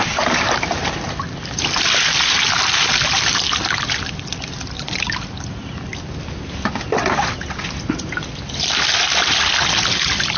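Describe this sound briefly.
Water poured from a plastic scoop over a plucked duck to rinse it, splashing and trickling off.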